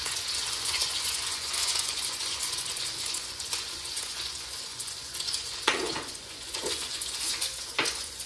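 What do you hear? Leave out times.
Food frying in hot oil in a pan.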